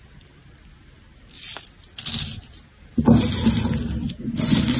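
Metal link jewelry being pulled and dragged across a cloth-covered table: rustling and scraping of silver chain links. Two short bursts start about one and a half seconds in, then it runs on steadily from about three seconds in.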